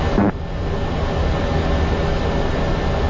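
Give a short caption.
Airbus A320 flight-deck noise in the climb.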